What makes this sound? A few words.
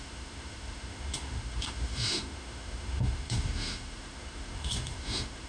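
diamond painting pen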